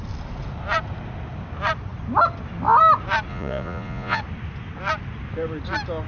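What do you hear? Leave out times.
Geese honking and clucking.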